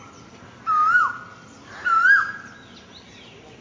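Two loud, whistle-like animal calls about a second apart, each holding a high note and then wavering and dropping in pitch.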